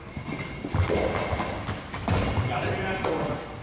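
A goalball with bells inside bouncing twice on a hardwood gym floor and jingling as it travels between the thuds. Voices murmur in the hall.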